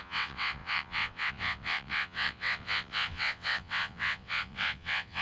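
Chuffing of an LGB garden-railway model steam locomotive in a quick, even rhythm, about four to five chuffs a second.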